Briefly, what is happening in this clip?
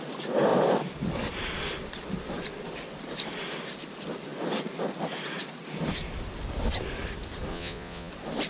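Footsteps and rustling of hikers walking a muddy, leaf-strewn forest trail, irregular crunches and scuffs.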